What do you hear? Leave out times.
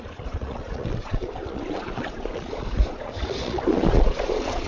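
River water sloshing and splashing, with gusts of wind buffeting the microphone in low thumps.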